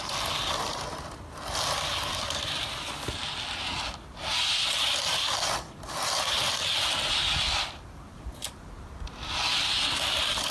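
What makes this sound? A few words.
model train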